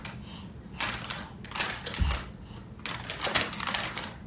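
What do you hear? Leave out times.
Sheets of paper rattling and flapping as a toddler shakes them by hand, in several bursts of rapid rattling with short pauses between.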